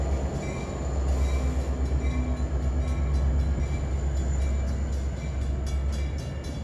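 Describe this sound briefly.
Metra bilevel passenger coaches rolling past close by as the train pulls out of the station: a steady low rumble with the wheels clicking over rail joints.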